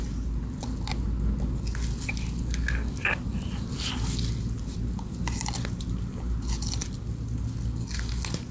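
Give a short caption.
Leopard tortoise biting and chewing its food: irregular crunching snaps.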